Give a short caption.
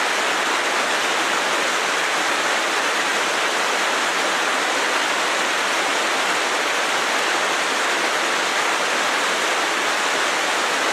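Mountain creek rushing over rocks: a steady, unbroken rush of water.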